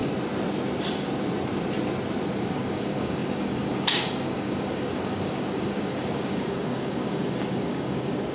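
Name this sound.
surgical instruments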